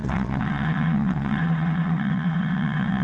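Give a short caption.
Motorbike engine running at a fairly steady pitch while riding, with wind rushing over the microphone.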